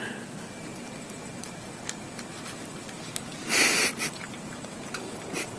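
Small dog licking an ice cream cone: faint wet licks and small mouth clicks, with one short louder burst of noise about three and a half seconds in.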